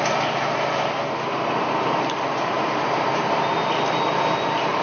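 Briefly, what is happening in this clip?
Articulated city bus heard from inside while under way: engine and drivetrain running over steady road noise.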